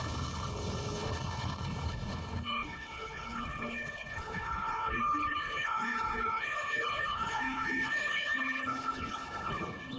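Two-tone emergency-vehicle siren, switching back and forth between a high and a low note about every half second. It sets in about two and a half seconds in, after a steady loud rushing noise.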